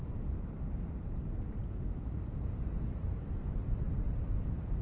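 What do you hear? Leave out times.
Wind buffeting the microphone outdoors: a steady low rumble.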